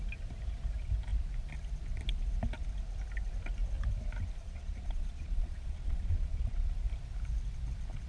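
River water flowing, heard underwater through a submerged camera: a steady low rumble with a scattering of small clicks and ticks.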